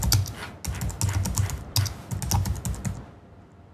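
Typing on a computer keyboard: a quick run of keystrokes that stops about three seconds in.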